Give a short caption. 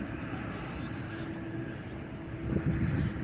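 Jet airliner engines running steadily as the aircraft moves along the runway, a continuous rumble with a steady whine.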